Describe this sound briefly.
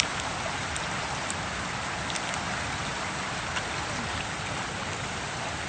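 Steady rushing outdoor noise, heavy in the low end.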